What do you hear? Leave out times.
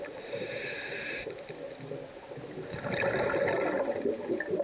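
Scuba diver breathing through a regulator, heard underwater.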